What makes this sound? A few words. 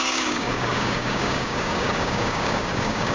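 steam whistle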